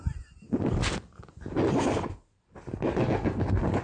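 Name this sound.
dog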